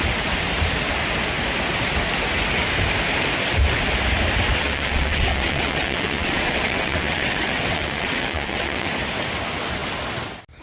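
Steady rush of running water from a mountain stream, with a few low thumps, cutting off suddenly near the end.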